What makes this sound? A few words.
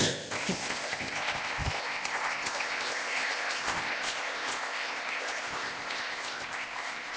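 audience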